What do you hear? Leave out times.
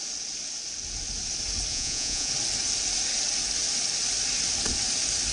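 Steady hiss of rain falling on a flooded street.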